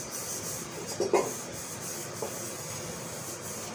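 Felt-tip marker writing on a whiteboard: faint rubbing and squeaking strokes, a few short ones standing out, the clearest a little over a second in.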